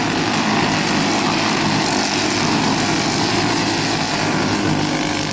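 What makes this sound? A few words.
kart engine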